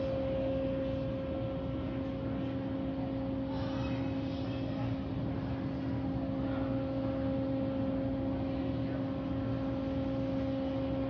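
A steady low droning hum holding one pitch throughout, the even background drone of a large exhibition hall, with faint distant voices.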